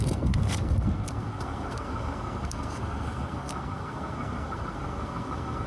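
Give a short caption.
A freshly caught fish flopping on the ice.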